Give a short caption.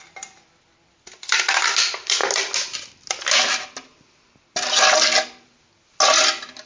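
Aluminium drink can being crushed under a heavy platform shoe sole on a tile floor.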